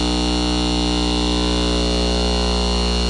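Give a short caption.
Steady electrical hum and buzz, many steady tones sounding together at an even level throughout.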